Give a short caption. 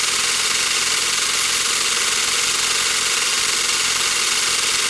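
Metal lathe running, its cutting tool turning a spinning PVC wheel blank, a steady mechanical whir with a high hiss.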